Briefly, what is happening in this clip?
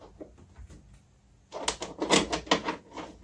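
Hands fitting an O-ringed spout into the hole of a hollow plastic fuel tank.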